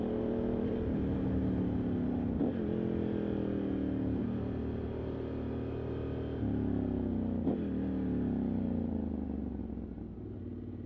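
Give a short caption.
Ducati Multistrada 1100S's air-cooled L-twin engine under way, revving up through the gears with the pitch climbing and dropping at each upshift.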